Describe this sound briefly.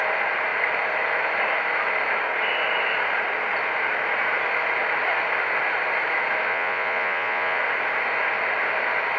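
Steady hiss of outdoor background noise.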